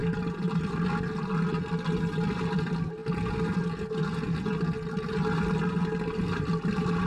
Recording of water pool machine in Saint Nicolai Park.
Recorded with Sony PCM D100